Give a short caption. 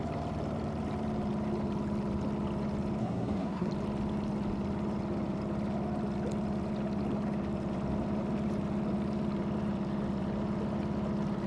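Honda four-stroke outboard motor running steadily at low revs while trolling.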